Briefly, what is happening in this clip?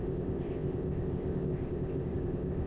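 Passenger jet cabin in cruise: a steady low drone of engine and airflow noise with one steady hum tone standing out.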